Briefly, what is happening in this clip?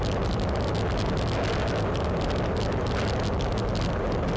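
Loud, steady wind buffeting on the microphone of a bicycle-mounted camera while the bike is ridden at race speed.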